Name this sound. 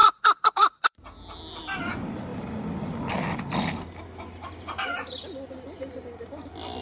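animal call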